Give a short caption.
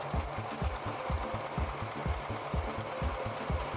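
Single-cylinder diesel engine running steadily.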